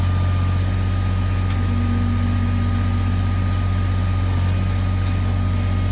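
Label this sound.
tractor engine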